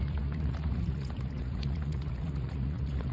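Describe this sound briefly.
Heavy rain falling on sea water: a steady hiss with scattered sharp ticks of single drops, over a low steady rumble.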